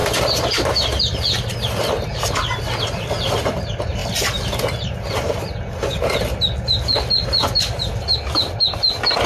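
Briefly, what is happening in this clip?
Irregular knocks, clicks and scrapes of toy construction trucks being handled and pushed over dirt and stones.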